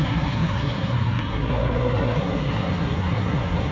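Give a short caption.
Hyundai 210-class tracked excavator's diesel engine running steadily under hydraulic load as the bucket digs a narrow drainage trench.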